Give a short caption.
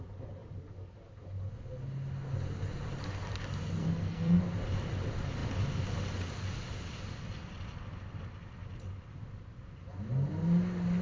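A vehicle engine revving.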